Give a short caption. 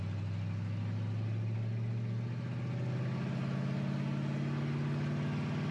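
Chevy C-10 pickup's engine running with no mufflers on the exhaust, loud inside the cab as the truck drives.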